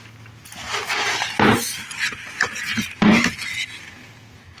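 Pages of a paperback book being turned and handled, the paper rustling, with two sharp clicks about a second and a half apart.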